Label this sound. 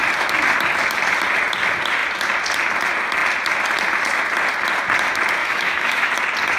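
applause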